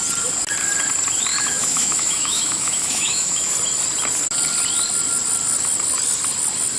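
Steady high-pitched insect drone, with a bird giving short rising calls over it about once a second.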